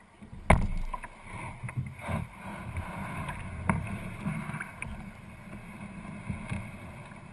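A sudden loud knock about half a second in, then irregular bumps and knocks over low sloshing noise: a plastic kayak shifting and bumping against shore rocks, picked up through a camera mounted on its hull.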